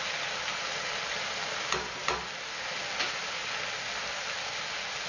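Chopped vegetables and chili sauce sizzling steadily in a hot iron wok over a gas flame turned to full. Three short, sharp clicks come about two to three seconds in.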